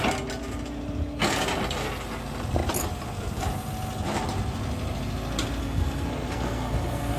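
Furukawa mini excavator's diesel engine running with a steady hydraulic hum as the machine works. A sharp clunk comes every second or so, about six in all, from the working arm and bucket.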